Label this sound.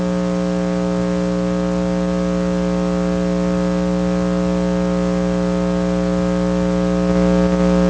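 mains hum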